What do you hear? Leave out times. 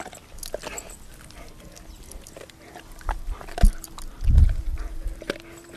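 Doberman chewing a raw frozen pig's foot: irregular crunches and clicks of teeth on bone.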